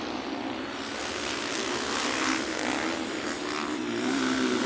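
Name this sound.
dirt bike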